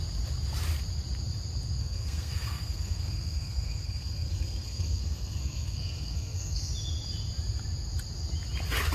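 Steady insect chorus, a high-pitched drone on two pitches, over a low rumble, with a few brief rustles about half a second in, about two seconds in, and near the end.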